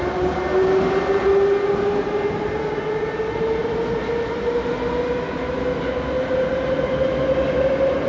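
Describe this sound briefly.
81-717/714.5M Moscow metro train accelerating.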